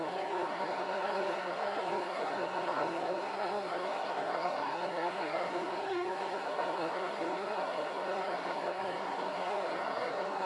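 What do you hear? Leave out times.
Petzholdt PDSM double-screw mixer running empty, its electric drives turning the mixing screws and agitator in the open pan: a steady machine hum with several held tones.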